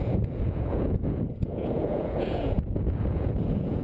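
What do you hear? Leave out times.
Wind rushing over the microphone of a camera swinging through the air on a rope jump.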